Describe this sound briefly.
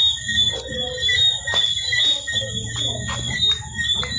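Night insects trilling steadily at several high pitches, the lower trills pulsing in quick beads, with scattered sharp clicks and scuffs and faint murmuring in the background.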